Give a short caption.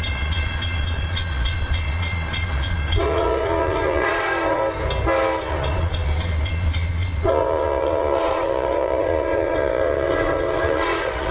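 Amtrak P42DC diesel locomotives approaching, their air horn sounding a chord in several blasts.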